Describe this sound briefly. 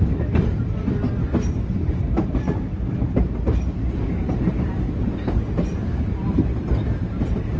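Railroad car rolling along the track, heard from its open end platform: a steady low rumble with clicks and knocks from the wheels.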